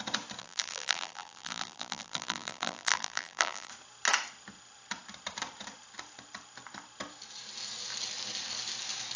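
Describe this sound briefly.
Long-bladed shears cutting through a sheet of thin wood veneer: a dense run of sharp clicks and crackles, after soft rustling and sliding as the veneer sheet is handled.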